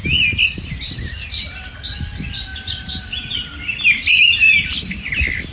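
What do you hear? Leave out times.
Rufous-tailed scrub robin singing.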